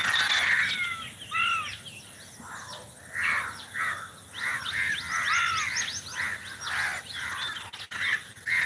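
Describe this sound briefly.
Crows cawing repeatedly, with other birds chirping.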